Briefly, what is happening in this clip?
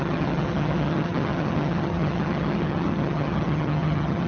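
Taiwan Railway Puyuma TEMU2000 electric tilting train pulling out of the platform.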